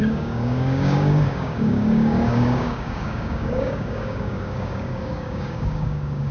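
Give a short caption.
Lexus RC350's 3.5-litre V6 with a new Greddy aftermarket exhaust, heard from inside the cabin while driving. The engine note climbs in pitch under acceleration several times and falls back between, with stretches of steady cruising. The exhaust sounds more aggressive than stock.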